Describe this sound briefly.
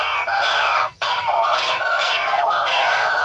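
White-breasted waterhen calling.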